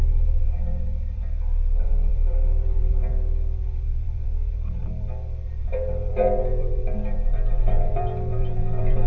Vosgeliai, Lithuania, cemetery gate
metalic detail on cemetery gate.